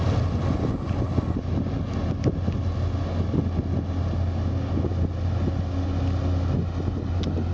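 Passenger ferry Ferry Toshima passing close by under power: a steady low engine rumble, with wind buffeting the microphone.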